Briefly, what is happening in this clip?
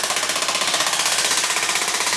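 Pneumatic air hammer with a round forming head rapidly pounding sheet metal over a sandbag, flow forming it, running without a break.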